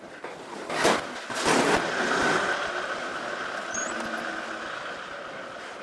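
Small truck passing close in a narrow street: a loud rush of noise about a second in, then a steady high whine that slowly fades.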